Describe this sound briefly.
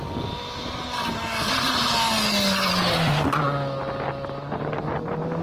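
Rally car passing at speed.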